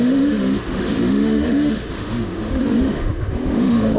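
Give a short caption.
Yamaha YZ250 two-stroke dirt bike engine being ridden hard on a trail.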